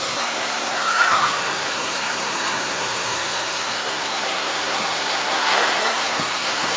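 Steady hiss of heavy rain falling on the surface of a pool, mixed with the rush of water running into it.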